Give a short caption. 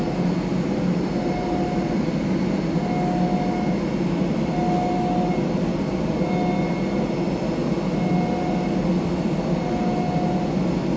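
Steady mechanical drone of machinery around a parked Airbus A320 at the gate.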